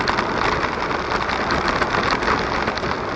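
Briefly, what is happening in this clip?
Steady road and wind noise from a Superpedestrian electric scooter rolling along an asphalt street, with a few short knocks and rattles from bumps in the road.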